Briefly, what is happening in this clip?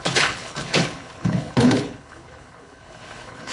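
Wooden spoon pushing crisp fried tortilla chips down into red salsa in a clay pot: irregular crunchy crackles and clicks.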